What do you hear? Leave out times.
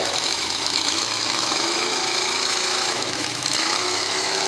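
Mega truck's engine revving.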